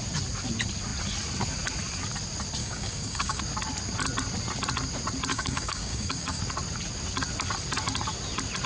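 Outdoor ambience: irregular sharp clicks and crackles, thickest in the second half, over a steady low rumble and two faint steady high-pitched tones.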